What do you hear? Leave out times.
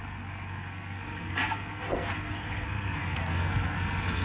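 Diesel farm tractors running and pulling loaded trailers, a steady low engine hum that grows louder.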